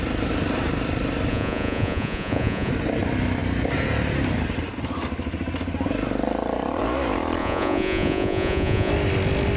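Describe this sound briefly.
Honda CRF250L's single-cylinder four-stroke engine running steadily while riding, heard from a bike-mounted camera with a low rush of wind underneath.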